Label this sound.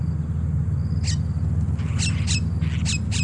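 myna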